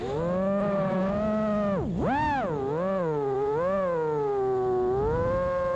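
Brushless motors and propellers of an Armattan Marmotte FPV quadcopter whining in flight, the pitch swooping down and back up with sharp throttle chops twice early on, wobbling, then holding steadier near the end.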